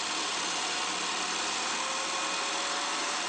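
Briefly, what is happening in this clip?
Rover Mini's A-series four-cylinder engine running with an open pod air cleaner fitted, with a loud rushing intake sound.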